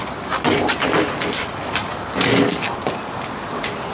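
Scattered sharp knocks and clicks, about half a dozen, with a brief low sound about two and a half seconds in.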